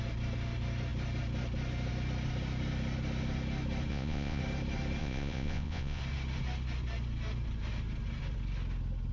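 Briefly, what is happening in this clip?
Classic Mini's 1380 cc A-series four-cylinder engine heard from inside the cabin, running steadily.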